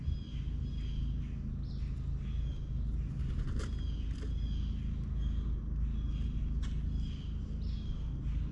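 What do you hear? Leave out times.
Outdoor birdsong.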